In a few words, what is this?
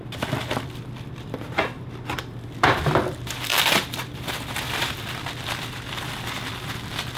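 bubble wrap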